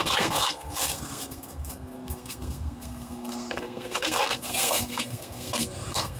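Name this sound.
band saw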